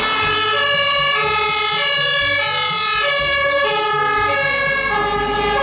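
German fire engine's two-tone siren (Martinshorn) sounding, alternating between a lower and a higher note about every half second. Beneath it is the low rumble of the truck's engine.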